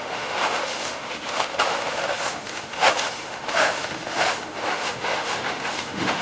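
Shelled corn being shaken out of a bag and scattered over mud and weeds, in a string of short, irregular swishes.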